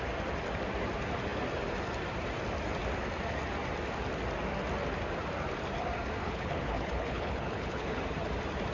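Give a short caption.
Model railroad coal train of hopper cars rolling past close by: a steady rolling rush of wheels on track.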